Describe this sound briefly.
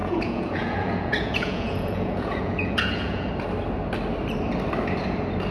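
Badminton rally.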